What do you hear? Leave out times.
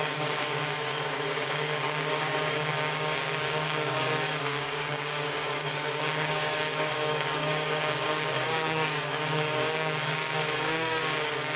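Octocopter's eight electric motors and propellers running in flight, heard from on board the camera craft: a steady multi-pitched whine whose pitches waver slightly as the motors adjust speed.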